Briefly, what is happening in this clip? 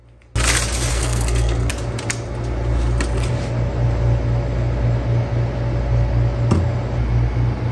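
A faint shaker click.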